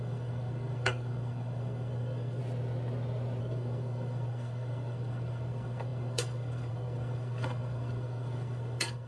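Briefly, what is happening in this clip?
A steady low hum with scattered sharp clicks and clinks of utensils and dishes during kitchen work.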